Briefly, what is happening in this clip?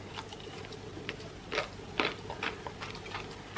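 Close-miked crunching bites and chewing of crispy fried chicken coating, many irregular crackles and wet chews, over a faint steady hum.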